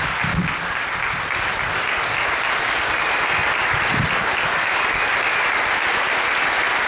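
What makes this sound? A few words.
applause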